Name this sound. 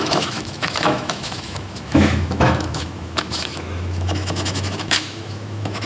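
paper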